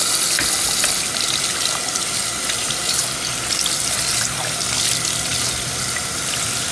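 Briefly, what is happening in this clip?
Tap water running and splashing into a sink as a doll's hair is rinsed under the stream.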